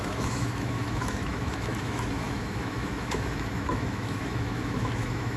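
Lamb and masala gravy bubbling and sizzling softly in a pot, with a few light knocks of a wooden spoon against the pot as it is stirred, over a steady low hum.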